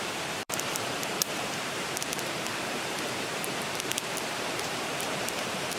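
Freshly lit campfire of split firewood crackling, with frequent sharp pops and snaps over a steady hiss.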